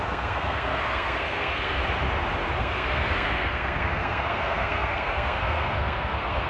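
Airbus A380's four turbofan engines running as the airliner rolls along the runway: a steady, loud rush of jet noise that neither rises nor falls.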